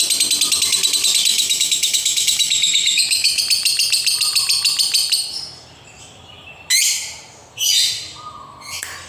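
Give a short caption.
Lovebird giving a long ngekek.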